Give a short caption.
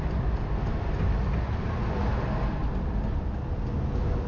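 City street traffic.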